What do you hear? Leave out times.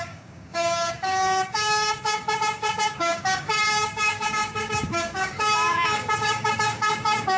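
Bus 'telolet' multi-tone horn playing a tune.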